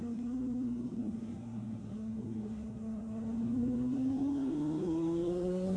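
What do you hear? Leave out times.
Honda CB600F Hornet's inline-four engine running at a steady note under way.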